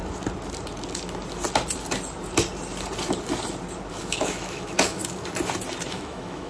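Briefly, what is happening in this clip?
Cardboard shipping box being opened by hand: irregular knocks, scrapes and crackles of the cardboard flaps and packing tape.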